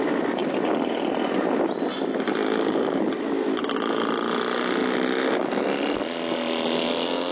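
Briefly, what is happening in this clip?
Two-stroke motorcycle engines running in traffic, their pitch rising and falling as the throttle opens and closes.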